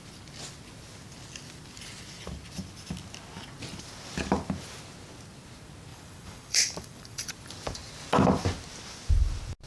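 Workbench handling sounds of leather and lacing, with a sharp snip of side cutters trimming the lace about six seconds in. A rustling scrape follows, then a low thump as the tools and sheath are set down on the wooden board.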